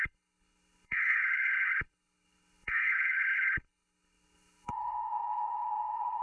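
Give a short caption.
Emergency Alert System broadcast tones.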